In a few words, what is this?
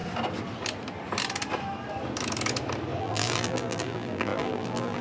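ratchet driver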